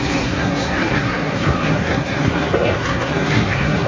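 Amusement-park coaster car rolling along its steel track: a steady rumble of wheels on rail with faint rattling.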